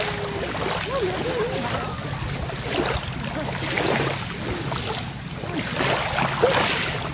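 Small waves lapping on a shallow sandy shore, the wash swelling and falling every second or two.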